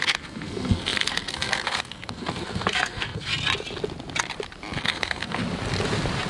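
Footsteps crunching in packed snow on river ice at a steady walking pace, roughly one step a second.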